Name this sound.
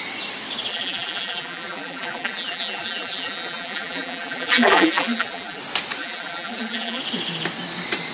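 plastic film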